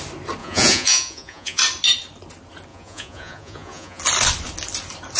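Metal cutlery clinking and scraping on ceramic plates, with a few sharp clinks, and crunching near the end as a cracker (kerupuk) is bitten.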